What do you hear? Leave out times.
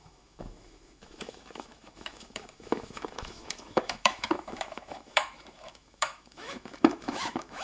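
Backpack and inner bags being unzipped in a hurry, with rasping zipper runs, rustling of fabric and sharp clicks as plastic boxes are pulled out and opened.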